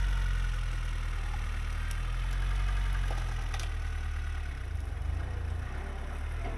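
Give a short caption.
Homemade tractor's engine running steadily as the tractor pulls away with its mounted plough, with a few sharp clanks over the engine noise.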